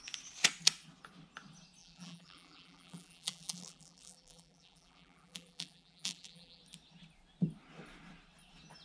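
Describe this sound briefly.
Hands peeling a vinyl registration decal off its backing and pressing it onto a boat hull with a plastic squeegee card.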